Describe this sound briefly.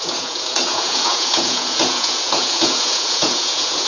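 Chopped onions sizzling in hot oil in a kadai, with a perforated metal ladle scraping and tapping against the pan as they are stirred.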